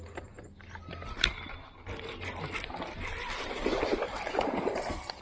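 Water splashing and gurgling beside a boat, with a few sharp clicks. The splashing swells about two and a half seconds in.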